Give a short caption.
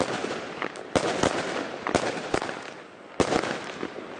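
Argento Color Thunder firework battery firing: a rapid, irregular string of loud shots and bangs with crackling between them.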